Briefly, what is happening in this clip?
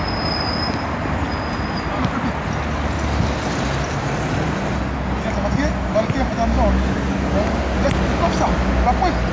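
Distant, indistinct voices calling and chattering.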